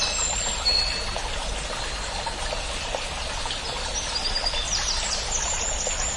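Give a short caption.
Steady rushing outdoor background noise, with short, high bird calls scattered through it, now and then, a few at a time.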